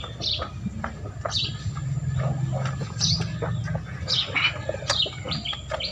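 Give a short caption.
Small birds chirping: short, high, quick notes and falling calls repeated throughout.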